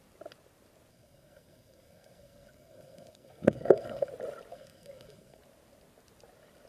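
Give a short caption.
Muffled underwater water noise heard through an action camera's waterproof housing.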